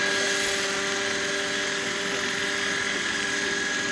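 Radio-controlled scale model helicopter hovering low: a steady high whine from its drive and rotors, with several held tones that do not change in pitch.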